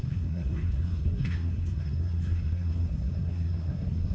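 Steady low rumble of room background noise, with a faint steady high whine and a few faint brief sounds.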